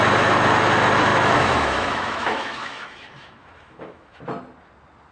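1967 International Cub tractor's four-cylinder engine running, then shut off about one and a half seconds in and dying away. A few light knocks follow near the end.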